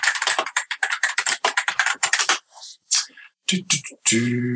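Rapid typing on a computer keyboard for about two and a half seconds, then a few separate key clicks. Near the end a steady low tone with overtones starts and holds for over a second.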